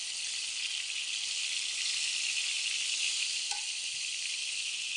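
Shrimp-stuffed calamari tubes sizzling steadily in hot oil in a frying pan as they are quickly seared, with a faint click about three and a half seconds in.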